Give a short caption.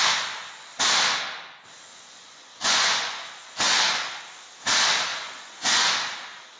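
Tornado Tiger 52:40 airless paint sprayer pump stroking while spraying epoxy.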